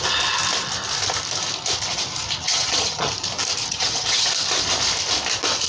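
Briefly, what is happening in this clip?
Plastic parcel wrapping crinkling and rustling as it is handled and cut open with scissors: irregular crackles and snaps, with one sharper snap late on.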